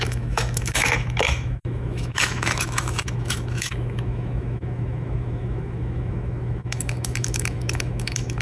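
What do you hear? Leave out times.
Hands unboxing small products: packaging crinkling and rustling, with sharp clicks and taps, in several bursts with pauses between them, over a low steady hum.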